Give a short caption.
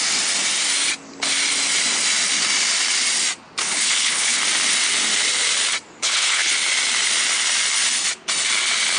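Aerosol can of clear coat spraying.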